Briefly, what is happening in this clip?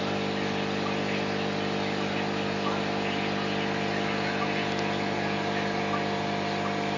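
Steady electrical hum of running aquarium equipment, an air pump and filter, with an even hiss of the rising air bubbles over it.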